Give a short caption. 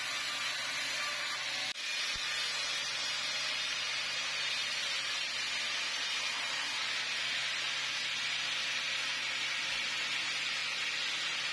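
Large vertical band saw ripping a log lengthwise: a steady cutting noise over the low hum of its drive motor.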